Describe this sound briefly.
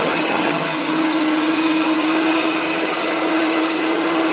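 Corded circular saw ripping a sheet of plywood: a few short knocks.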